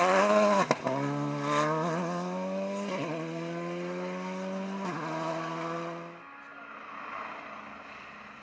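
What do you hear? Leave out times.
Rally cars at full throttle on a stage, one after another: each engine note climbs and drops back in steps as it shifts up through the gears. The first car accelerates through several gear changes.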